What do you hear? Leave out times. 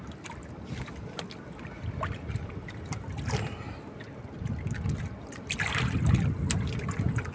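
Sea water lapping and sloshing against a small wooden outrigger boat's hull, with wind on the microphone and scattered small knocks.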